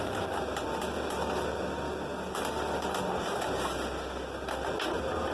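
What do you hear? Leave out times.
Irregular clicks, taps and rustling from handling a foam RC airplane's parts and packaging as the wing is fitted to the fuselage.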